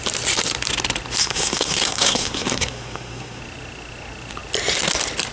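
Clear plastic packaging crinkling and crackling as it is handled, in quick rustles for the first few seconds, a pause of about two seconds, then crinkling again near the end.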